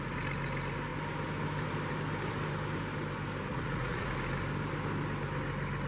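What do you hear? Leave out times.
Farm tractor's diesel engine running steadily under load during a beach boat launch.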